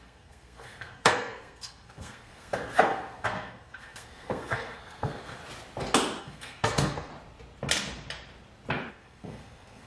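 Galvanized sheet-metal duct pieces being handled, giving a dozen or more sharp clanks and knocks at an uneven pace. The loudest come about a second in, at about three seconds and at about six seconds.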